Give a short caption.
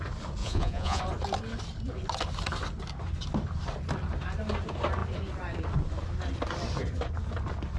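Plastic kitchenware being picked up and handled, a scatter of light clacks and knocks, over a steady low rumble and faint background voices.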